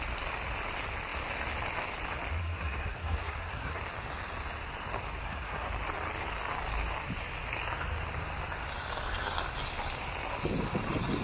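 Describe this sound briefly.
Heavy rain falling steadily on wet paving, a constant hiss, with a low rumble of wind on the microphone.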